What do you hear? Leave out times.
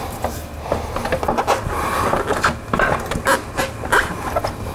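Scattered metal clinks and knocks of a motorcycle's rear-axle spacers and axle being handled and fitted into the rear wheel hub.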